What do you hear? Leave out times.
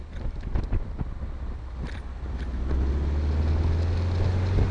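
Open-top buggy's engine running while driving, heavily buffeted by wind on the microphone.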